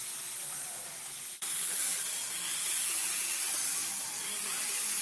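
A steady hiss, with a brief dip and a small jump in level a little under one and a half seconds in.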